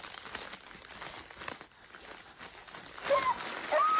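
Crinkly pages of a soft cloth baby book rustling as they are handled and turned. Near the end come two short, high squeals that rise and fall in pitch.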